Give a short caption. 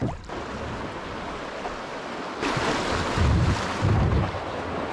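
River water rushing over a shallow rocky rapid around a kayak, with wind on the microphone.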